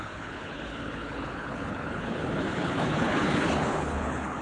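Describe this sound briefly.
Road traffic: cars passing close by one after another, each swelling and fading away, three passes in all.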